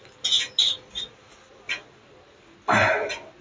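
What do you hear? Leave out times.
A spoon clicking and tapping against the pan as cooked pasta is spooned out for serving: a string of light, irregular clicks.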